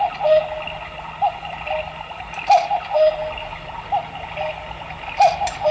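Black Forest cuckoo clock calling "cuckoo": a two-note call, a higher note then a lower one, sounding five times about every second and a half, with a sharp click on some of the calls.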